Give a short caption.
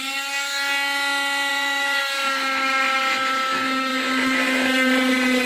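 Oscillating cast saw switched on and cutting through a leg cast, a loud steady whine.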